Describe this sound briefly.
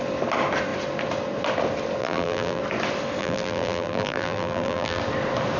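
Hands kneading and turning raw chicken pieces in spice marinade inside a plastic tub, with irregular knocks and clicks of the pieces and fingers against the plastic.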